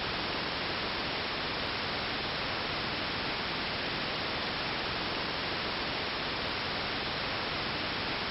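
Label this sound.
static noise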